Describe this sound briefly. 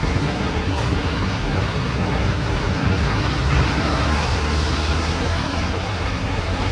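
Airbus A320 jet engines heard at a distance on the runway.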